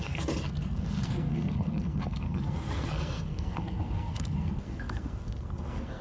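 Several people eating braised monkfish with bean sprouts: chewing, with chopsticks clicking and scraping on plates and bowls. A low steady rumble runs underneath and drops off about four and a half seconds in.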